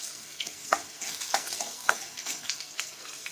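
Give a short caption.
Oil sizzling under a tempering of mustard seeds, dals, green chillies and curry leaves in an aluminium kadai, stirred with a spatula. Irregular sharp ticks run through the hiss as the spatula scrapes and taps the pan.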